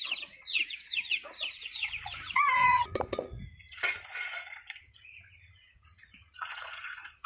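Chicks peeping in rapid, falling chirps for the first two seconds or so, then a short, loud pitched call about three seconds in. After that come a few brief splashing and handling noises.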